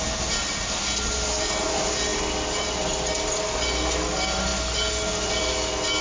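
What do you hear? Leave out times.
Norfolk and Western 611, a J-class 4-8-4 steam locomotive, hissing steam as it moves slowly past. A few sharp clicks and some steady notes that come and go sound over the hiss.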